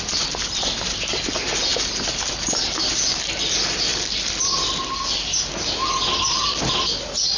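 Glass mason jar of heavy cream shaken by hand, the breaking cream sloshing and knocking inside: the sign that the butter is separating from the buttermilk. Repeated high chirps run in the background.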